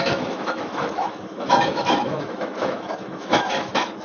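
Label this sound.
kitchen clatter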